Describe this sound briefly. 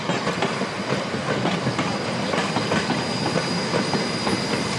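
1877 Rogers 4-4-0 steam locomotive and its wooden carriages rolling along the track, with rapid clickety-clack of wheels over the rails.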